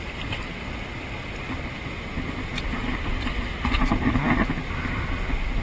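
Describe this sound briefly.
Steady rush of a river flowing over a rocky bed.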